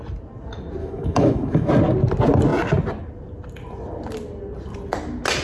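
Crab shell crackling and rustling as king crab legs are handled for a couple of seconds. Near the end come two sharp snips as kitchen scissors cut through the shell of a king crab leg.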